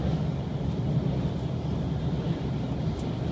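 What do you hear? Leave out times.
Shiokaze limited express train running at speed across a steel truss bridge, heard from inside the passenger cabin as a steady low rumble.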